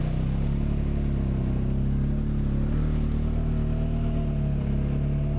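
ATV engine running at a fairly steady pace while riding: an even drone with only slight changes in pitch. A faint higher whine joins it about halfway through.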